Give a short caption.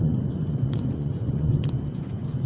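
Thunder rolling.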